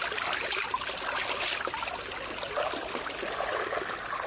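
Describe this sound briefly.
Shallow stream flowing and trickling, with water sloshing and splashing as hands wash gutted frecklefin eels in a metal basin.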